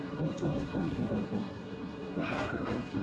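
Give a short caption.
Edinburgh tram, a CAF Urbos 3, running on street rails.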